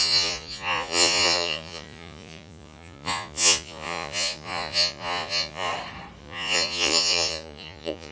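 Close-miked person slurping noodles and dumplings from a spicy broth, with several airy slurps and wet chewing and lip smacks between them.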